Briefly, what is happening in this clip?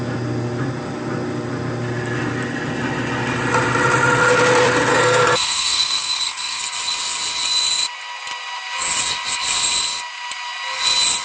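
Vertical bandsaw running, its blade cutting off the excess of a knife's screwed-on handle scale and bolster.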